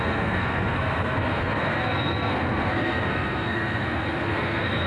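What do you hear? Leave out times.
Jet airliner's engines running steadily, a continuous rush with a steady high-pitched whine over it.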